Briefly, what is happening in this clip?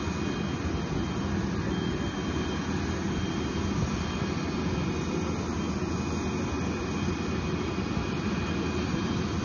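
Steady drone of turbine-type ground power running for the parked Avro Vulcan XL426 during its preflight demonstration, with a faint high whine that comes and goes.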